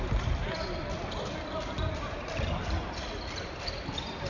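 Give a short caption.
A basketball bouncing repeatedly on a hardwood court as players dribble during live play, over the steady talk and shouts of spectators in a large sports hall.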